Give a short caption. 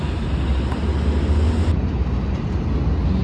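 Outdoor city street ambience: a steady low rumble of traffic, whose character changes abruptly a few times.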